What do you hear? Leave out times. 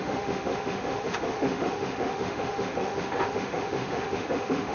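Kromhout 2H3 two-cylinder marine diesel engine running under way, its exhaust stack giving a steady rhythmic chuffing beat.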